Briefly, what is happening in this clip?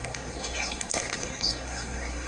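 Small birds chirping in the background while dry raffia rustles as it is unwound from a bonsai trunk.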